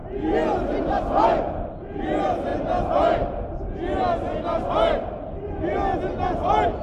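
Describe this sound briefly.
Marching crowd.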